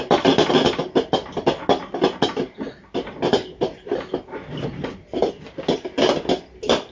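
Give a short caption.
Sealed fridge compressor shaken and tipped by hand.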